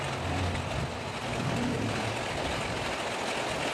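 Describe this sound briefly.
Wind gusting: a steady rushing hiss with irregular low rumbles as gusts buffet the microphone.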